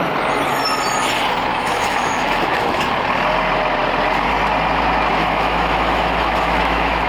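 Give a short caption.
Peterbilt 320 garbage truck with a Heil Rapid Rail automated side-loader.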